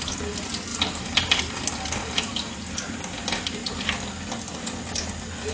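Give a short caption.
Kitchen tap running into a stainless steel sink, with short scattered splashes and clicks as hands work fresh anchovies under the stream.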